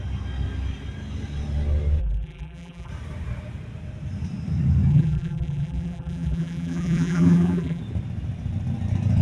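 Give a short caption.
A column of cruiser and touring motorcycles riding past one after another, each engine's sound swelling as the bike comes close and fading as it goes by.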